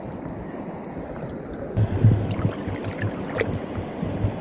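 River water running and lapping in the shallows. From about two seconds in come several small splashes and low bumps as hands hold a pink salmon in the current to revive it.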